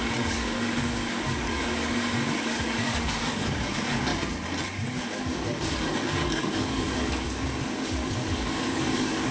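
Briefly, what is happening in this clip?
Countertop blender running continuously, puréeing raw peppers, tomatoes and onions into a smooth red stew base.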